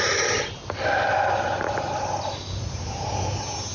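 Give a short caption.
A man taking deep, audible breaths through his mouth.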